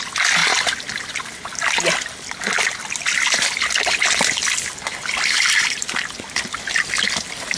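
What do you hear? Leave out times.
Wet mud and muddy water squelching and splashing in irregular bursts as hands and bare feet work through the mud of a drained canal bed.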